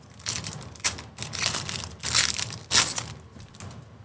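Plastic wrapper of a Panini Phoenix basketball hobby card pack being torn open and crinkled by hand, in several crackling bursts over about three seconds.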